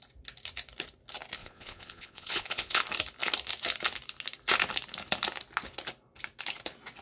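Foil wrapper of a Pokémon XY Steam Siege booster pack being torn open and crinkled by hand: a dense run of crackling and tearing, loudest in the middle.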